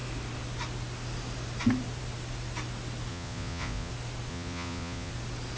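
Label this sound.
ticking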